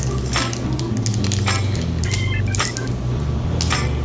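Plastic candy wrappers crinkling and clicking as they are handled and torn open, in scattered short crackles over a steady low hum.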